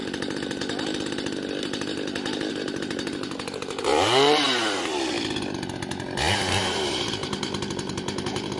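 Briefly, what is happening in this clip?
Small two-stroke chainsaw idling just after a cold start.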